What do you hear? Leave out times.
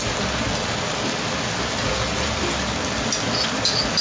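Eggplant, mushroom and meat sauce sizzling in a frying pan on the stove, a steady hiss with a few small pops.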